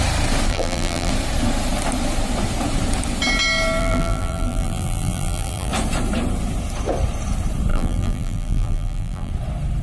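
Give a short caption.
Diesel engine of a John Deere 5104 tractor running steadily while its hydraulics tip a fully loaded trolley to unload soil.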